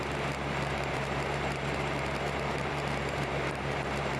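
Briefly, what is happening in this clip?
Cabin noise of a Piper PA-23 Geronimo twin in flight: its two piston engines and propellers make a steady, low drone with airflow noise over it, while the plane is on final approach.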